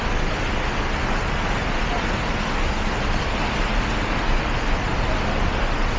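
Steady rain with city street traffic: an even hiss over a low rumble, with no single event standing out.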